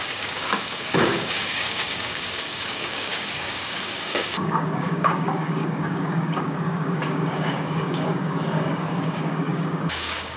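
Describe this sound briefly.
Vegetables sizzling as they are stir-fried in a frying pan, with cooking chopsticks clicking against the pan.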